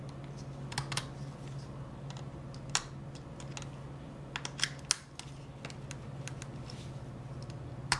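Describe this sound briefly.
Irregular plastic clicks and taps from a rubberized snap-on phone case and its swivel belt clip being handled and taken apart, with a few louder snaps.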